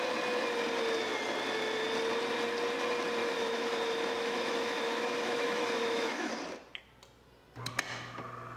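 DeLonghi Magnifica's built-in burr grinder, just repaired, running steadily and grinding beans normally for about seven seconds, then cutting off. A few clicks from the machine follow, and about a second and a half later the pump starts with a low, steady hum as the espresso shot begins to brew.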